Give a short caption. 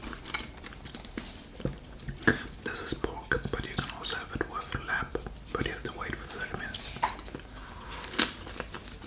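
Close-miked chewing and biting of a pork shashlik wrapped in flatbread: wet mouth sounds and irregular clicks as the meat and bread are chewed.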